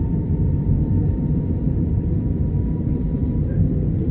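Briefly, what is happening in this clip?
Airbus A319 cabin noise in the initial climb after takeoff: a steady low rumble of the jet engines and airflow, heard from inside the cabin.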